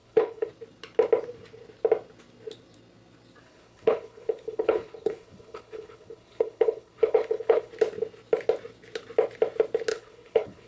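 Hard plastic clicking and knocking as an Arno blender's motor is pressed and worked down to seat it in its plastic base, the hollow housing ringing briefly after each knock. A few separate clicks come first, then a quicker irregular run in the second half.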